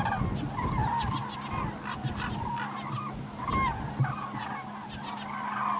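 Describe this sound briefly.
A flock of common cranes calling in flight: many overlapping rolling, bugling calls.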